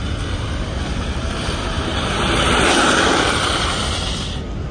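Inline skate wheels hissing over wet asphalt as a skater comes in and slides sideways to a stop. The spray-like hiss swells to its loudest about three seconds in, then dies away.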